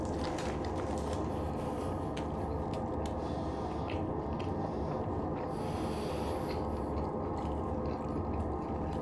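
Close-miked eating sounds of a person chewing a mouthful of loaded fries, with wet mouth clicks and smacks scattered over a steady rough noise.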